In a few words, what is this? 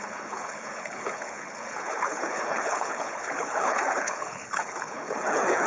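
waves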